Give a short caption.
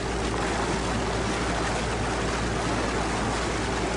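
Steady rushing noise of water and wind on open water, even throughout, with a low rumble underneath.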